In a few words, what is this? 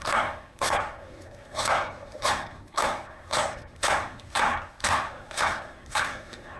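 knife chopping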